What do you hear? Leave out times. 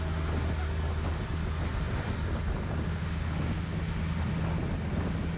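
Wooden longtail boat's engine running steadily at cruising speed, a constant deep drone, under wind buffeting on the microphone and the hiss of spray off the hull.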